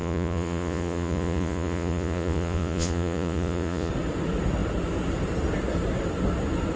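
New York City Subway C train car running through the tunnel, heard from inside the car: a steady rumble of wheels on rails with a faint steady whine, and one sharp click about two and a half seconds in.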